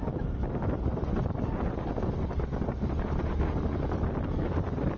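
Wind buffeting the microphone over the steady low running of a motorcycle engine riding along a rough dirt track.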